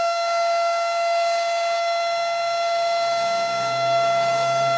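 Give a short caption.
Fedelcode Model 5 electromechanical warning siren sounding the steady alert signal.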